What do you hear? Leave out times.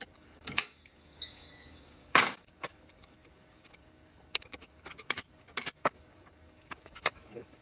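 Scattered metallic clicks and clinks of hand tools and parts being worked on a driveshaft U-joint clamped in a bench vise.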